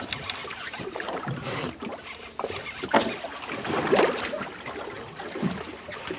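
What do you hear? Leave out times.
Sounds aboard a small fishing boat at sea: water splashing and lapping against the hull, with irregular knocks and clicks and a faint steady low hum.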